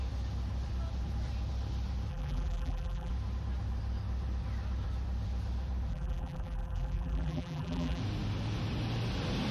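Thames Clipper river boat's engines running steadily with a low hum. Near the end the engine note rises and a louder rushing noise builds as the boat speeds up.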